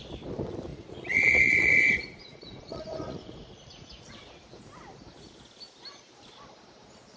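A miniature railway locomotive sounds one short, high whistle blast about one and a half seconds in, over the low rumble of the train on the track. Faint short chirps follow.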